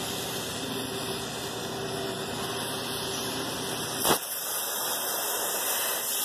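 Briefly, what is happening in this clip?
Oxy-fuel cutting torch on a CNC table, its cutting jet hissing steadily as it burns through steel plate.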